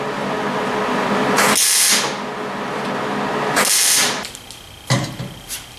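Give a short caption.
Handheld electric power tool, most likely an angle grinder working steel.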